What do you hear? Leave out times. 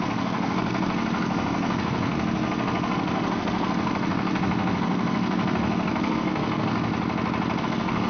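XY-1A core drilling rig running on its single-cylinder diesel engine, a steady engine drone with the belt drive and gearbox turning.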